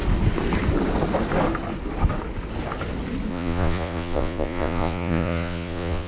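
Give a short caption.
Wind buffeting the microphone over the rumble of a mountain bike riding a wet trail, with frequent small knocks and rattles from the bike.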